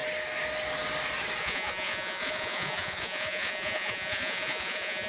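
Handheld stick vacuum cleaner running steadily as it is pushed over a ribbed rug: an even rush of suction under a motor whine held at one pitch.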